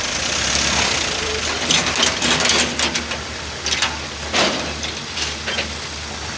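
Diesel earthmoving machinery running with a steady low hum as a hydraulic excavator loads soil into a tipper truck, with clanks and rattles of bucket and load, the loudest knock about four and a half seconds in.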